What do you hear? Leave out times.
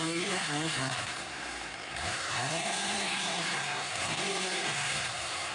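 Chainsaw cutting through a dead tan oak trunk.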